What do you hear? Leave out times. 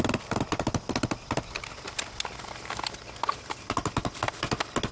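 Hammer stapler (hammer tacker) driving staples through woven house wrap into the wood wall framing: sharp smacks in quick runs of several strikes, with short pauses between runs.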